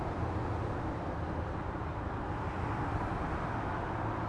Motorway Bridge, Athens, Greece - Pedestrian Bridge over Motorway
Standing in the centre of the motorway pedestrian bridge, inbetween the two directions of travel directly below, at evening rush hour. Heavy traffic in one direction (out of Athens) and lighter traffic in the other (towards Athens). DPA4060 to Tascam HDP-1.